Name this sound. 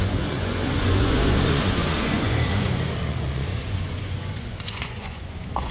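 motor vehicle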